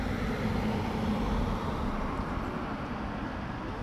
Sound effects > Vehicles
Car 2025-10-27 klo 20.12.58
Car, Field-recording, Finland